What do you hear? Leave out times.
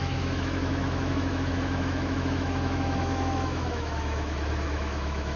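JCB 3CX backhoe's diesel engine running steadily while its hydraulics work the backhoe boom and dipper.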